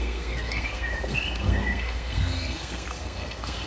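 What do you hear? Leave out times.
Pigs and piglets grunting softly while rooting in the soil.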